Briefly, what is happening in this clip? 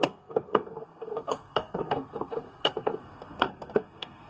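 Plastic windshield wiper cowl on a Ford Freestar being pried and pulled loose with a pry tool: irregular clicks, knocks and scrapes of plastic clips and panel edges, over a rustling noise.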